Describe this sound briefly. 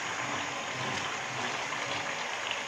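Chicken curry bubbling steadily in an open pan on a gas burner, its water mostly cooked off and the meat gone tender.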